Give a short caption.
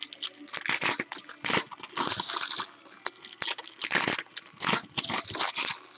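Foil trading-card packs crinkling and tearing as they are ripped open and the cards pulled out. Irregular bursts of crackling and rustling follow one another with brief pauses.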